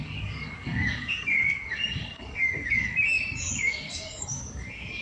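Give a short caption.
Songbirds singing.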